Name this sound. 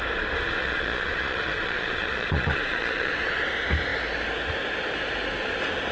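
model locomotive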